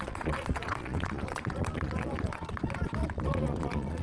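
Spectators on the touchline shouting and clapping as a goal is scored, with many sharp claps and a low rumble on the microphone.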